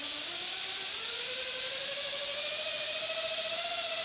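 Air turbine skateboard running at full blast on compressed air: a loud, steady hiss of air through the turbine, with a whine that rises in pitch as the geared-down turbine drive spins up over the first few seconds, then levels off.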